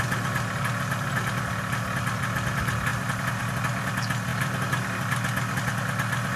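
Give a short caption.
Two-stroke paramotor engine idling steadily.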